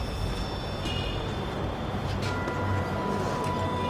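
A steady low rumbling drone from a suspense background score. Thin sustained high tones come in about halfway and hold on.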